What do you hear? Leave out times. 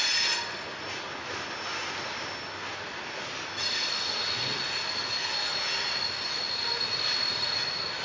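Loaded coal hopper cars rolling past, their steel wheels running over the rails with a steady rumbling hiss. High-pitched wheel squeal comes and goes: several short squeals.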